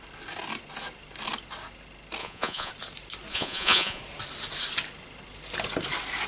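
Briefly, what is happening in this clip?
Scissors snipping thin slivers off the edges of cardstock.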